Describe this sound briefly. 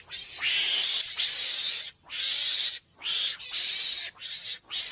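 Mongoose calls.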